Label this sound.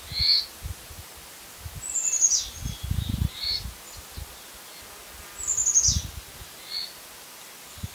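songbird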